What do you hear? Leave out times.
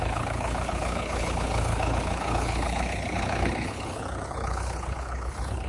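Mahindra 475 DI tractor's four-cylinder diesel engine running steadily with a low, even drone.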